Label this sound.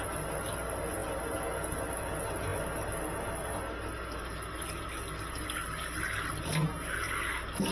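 condenser fan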